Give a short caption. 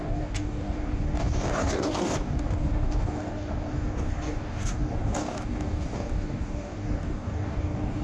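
Battery-powered toy dinosaur's small motor and gears running with a steady hum. Several sharp clicks and knocks come from the plastic toy being handled and moved on the floor.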